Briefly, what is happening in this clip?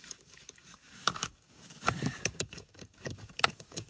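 Handling noise.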